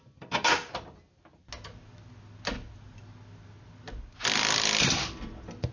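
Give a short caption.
Hand tools working on a car's front suspension parts.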